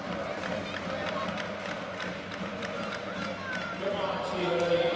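Ice hockey rink sound: a murmur of crowd voices with frequent sharp clacks of sticks, skates and puck against the boards during a scramble for the puck. Near the end the voices swell into louder held shouts.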